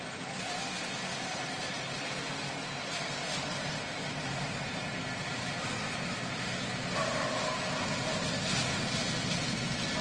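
An engine running steadily and getting gradually louder, with a wavering tone appearing past the middle.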